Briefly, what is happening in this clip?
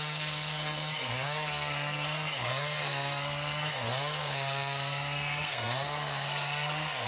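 Homemade engine-driven circular sawmill running under load and sawing timber.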